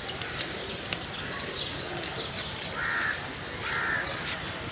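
A crow cawing twice, about three and four seconds in, over small birds chirping and a steady low rumble.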